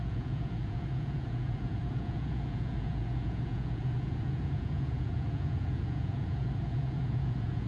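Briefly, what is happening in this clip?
Car-wash tunnel AeroTherm air dryers blowing, a loud steady drone with a faint steady whine, heard from inside the car's cabin.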